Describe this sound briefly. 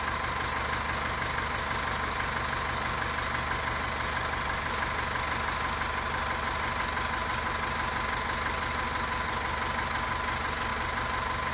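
Diesel wheel loader engine idling steadily, with a thin steady whine over the low rumble.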